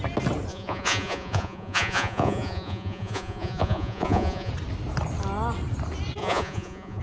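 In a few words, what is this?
tennis ball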